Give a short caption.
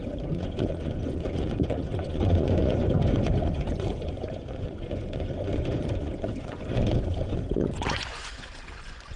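Muffled underwater rumble of moving water heard through a submerged camera housing.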